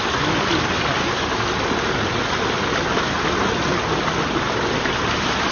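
Water from a tubewell's outlet pipe gushing into a concrete tank: a steady rushing, splashing noise.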